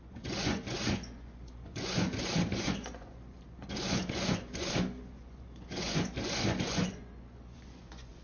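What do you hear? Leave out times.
Industrial single-needle sewing machine topstitching a blouse collar in about a dozen short runs of fast stitching, stopping and starting as the fabric is guided round the edge. A steady low motor hum carries on between the runs.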